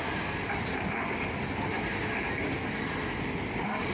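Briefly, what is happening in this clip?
Several diesel hydraulic excavators working together: a steady engine and hydraulic drone with occasional sharp metallic clanks and squeals from buckets and steel tracks.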